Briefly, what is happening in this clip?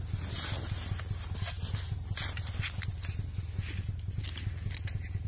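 Snowmobile running steadily as it rides over rough, crusted snow: a constant low engine drone with frequent scraping and knocking from the skis and track.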